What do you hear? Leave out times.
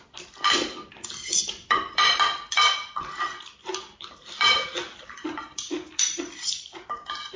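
Metal spoon and fork scraping and clinking against a ceramic plate while gathering up food: a quick, irregular run of short scrapes, some ringing briefly.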